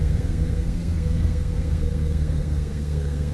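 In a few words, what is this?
motorcycle engine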